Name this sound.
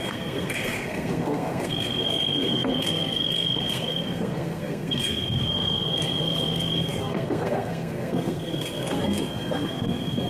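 fencing scoring machine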